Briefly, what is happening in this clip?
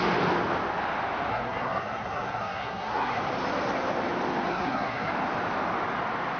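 Steady motorway traffic: articulated lorries and cars passing below, a continuous rush of tyre and road noise that swells and eases as each vehicle goes by, with the low drone of lorry engines at times.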